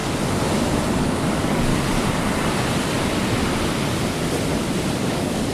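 Steady rush of ocean surf washing onto the beach.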